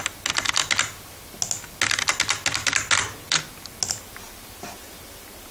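Computer keyboard keystrokes in two quick runs, typing a password and then typing it again to confirm it.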